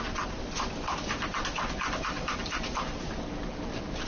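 Spatula stirring a thick aloe-gel cream in a small mask bowl: faint, quick, irregular clicks and taps of the spatula against the bowl and the sticky gel, thinning out near the end.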